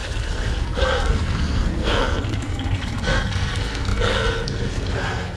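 Water running from a tap into a washbasin, with a man breathing hard, about one breath a second, over a low steady rumble.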